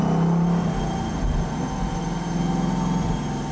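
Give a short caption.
Mustang Dark Horse's 5.0-litre V8, fitted with a prototype twin air intake, running on a chassis dyno: it builds speed at part throttle.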